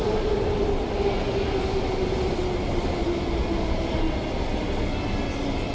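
MTR SP1900 electric multiple unit heard from inside the passenger car, the traction motors whining with a steadily falling pitch over a continuous rumble of wheels on rail as the train slows for the station.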